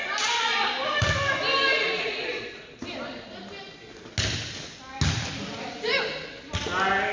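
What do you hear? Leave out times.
A volleyball in play in a gym.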